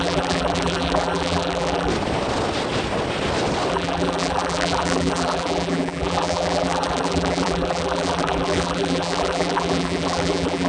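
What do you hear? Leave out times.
Strong gusty wind buffeting the microphone, loud and steady, over the wash of waves breaking in a rough, whitecapped sea.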